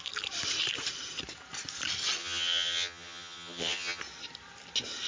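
Close-up eating sounds of a man chewing rice and chicken curry eaten by hand: soft chewing and lip smacks with a few sharp clicks.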